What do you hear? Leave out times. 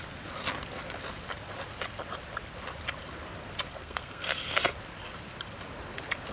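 Grilled shrimp shells crackling and clicking as they are peeled apart by hand, a run of many small sharp clicks.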